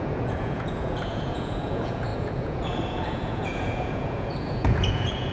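Table tennis ball struck twice near the end, two sharp clicks about a second apart as a serve is played. Before that there is only the faint background of a sports hall, with a few short high squeaks.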